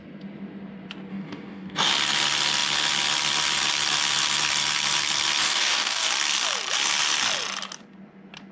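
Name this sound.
power drill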